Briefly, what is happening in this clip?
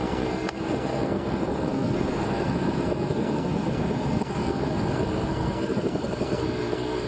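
1998 Kawasaki KX250 single-cylinder two-stroke motocross engine revving up and down under load while riding, its pitch rising and falling as the throttle is worked.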